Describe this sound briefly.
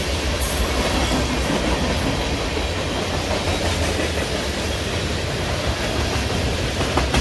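Heavy CN freight train rolling past, its cars' wheels clacking over the rail joints over a steady low rumble.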